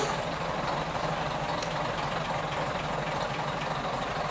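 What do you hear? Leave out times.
Heavy diesel engines of classic trucks idling with a steady low rumble, the bonneted Scania nearest.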